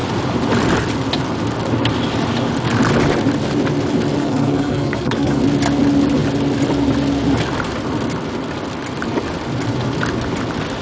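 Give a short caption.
Inside a moving car's cabin in the rain: a steady hiss of rain on the windshield and tyres on the wet road, over the engine's low hum. A few short knocks sound now and then.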